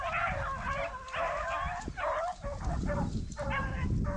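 A pack of rabbit hounds baying on the chase, several dogs' voices overlapping in repeated calls, over a low rumble that swells near the end.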